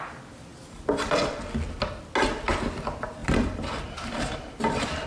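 Wooden spatula scraping and knocking against a nonstick pan while tossing sauce-coated chicken wings, in irregular strokes from about a second in. The sound stops abruptly near the end.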